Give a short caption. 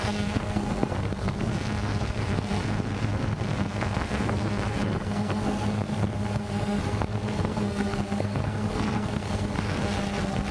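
DJI Phantom 2 quadcopter's four electric motors and propellers buzzing steadily in flight, heard from the aircraft's own camera.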